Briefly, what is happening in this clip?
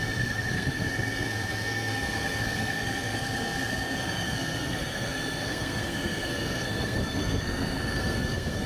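Wheel-cutting lathe running while it machines a wheel: a steady high whine, strongest at one pitch with fainter tones above it, over a dense mechanical noise, unchanging throughout.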